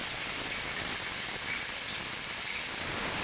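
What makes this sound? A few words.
frying food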